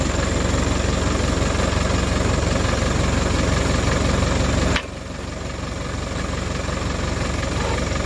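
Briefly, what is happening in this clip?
Dump truck engine idling steadily.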